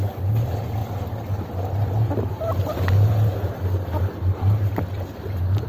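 Muscovy ducks pecking at a piece of fruit on the ground, with short pecking clicks and a few soft fowl calls about two to two and a half seconds in, over a steady low rumble.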